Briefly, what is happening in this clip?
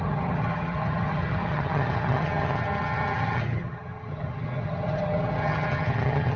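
Toyota race car's engine pulling hard at high revs, heard from inside the cabin.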